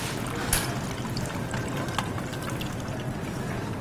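Panko-breaded goat cheese logs deep-frying in hot oil in a saucepan: a steady sizzle with small crackles. A single sharp click comes just under a second in.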